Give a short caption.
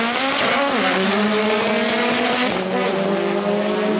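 Drag-racing car engines accelerating hard down the strip. The pitch climbs and drops back at each gear change, over and over.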